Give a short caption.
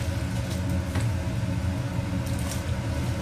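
Steady roar of a commercial wok range, its gas burner lit under a steel wok of simmering sauce, with a few sharp clanks of a metal ladle against the wok.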